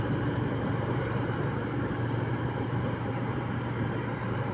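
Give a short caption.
New Holland Clayson 8070 combine harvester running steadily as it cuts and threshes wheat: a constant low drone.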